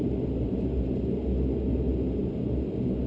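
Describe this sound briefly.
Bombardier Dash 8 Q400's Pratt & Whitney PW150A turboprop engines and propellers droning steadily at taxi power, heard from inside the cabin.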